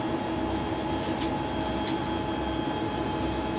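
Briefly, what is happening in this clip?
Steady whir of the International Space Station's cabin ventilation fans and equipment, holding several constant hum tones.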